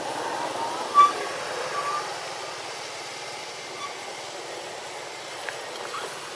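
Steady outdoor background noise, like far-off traffic. About half a second in there is one short high squeak, and a few fainter chirps follow.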